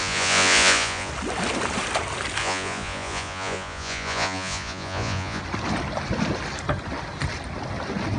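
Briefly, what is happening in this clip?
A person jumping off a sailboat's bow into the sea.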